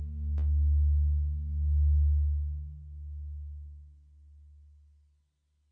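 Yamaha FB-01 four-operator FM sound module playing a low bass patch: one sustained deep note that swells and fades in slow pulses about once every second and a quarter. Its brighter overtones die away first, and the note fades out about five seconds in.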